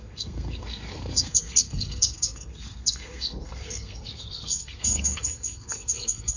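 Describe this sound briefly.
Small aviary finches, a mixed flock of zebra finches, goldfinches and other waxbills, chirping and twittering over one another in short high calls throughout.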